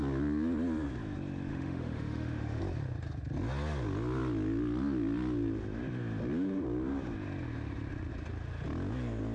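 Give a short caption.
KTM four-stroke motocross bike's single-cylinder engine ridden hard, its pitch climbing and dropping again and again as the throttle opens and closes and the gears change.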